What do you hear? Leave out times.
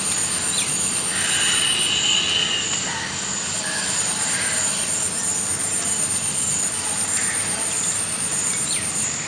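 Wetland ambience.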